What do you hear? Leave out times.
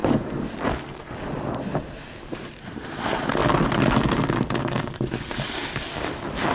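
A wet, soapy sponge squeezed by hand again and again.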